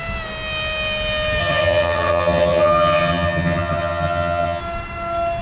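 Electric motor and propeller of a foam RC F-15 Eagle model whining steadily in flight, powered by a Grayson Super Mega Jet motor. The pitch sags as the plane comes closest about two and a half seconds in, then steps back up about a second later.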